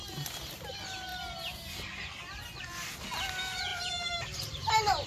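Chickens clucking, with two drawn-out calls, one about a second in and one past the middle, and a short falling call near the end.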